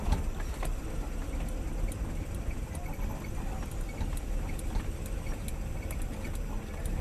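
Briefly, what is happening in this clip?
Vehicle cabin noise on a rough dirt track: a steady low engine and road rumble with knocks and rattles from the bumps.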